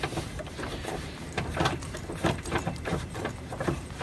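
A FeatherLite screw-in tow hook being turned by hand into its threaded bumper mount: faint, irregular metallic clicks and clinks as it turns.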